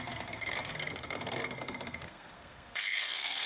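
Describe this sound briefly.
Corded angle grinder converted to a circular saw, running through an added speed controller.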